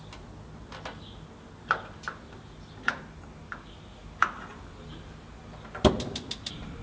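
Campingaz gas grill: a few separate sharp metal clicks and knocks as the lid is opened and a control knob is worked, then a quick run of about six ignition clicks as the burner is lit.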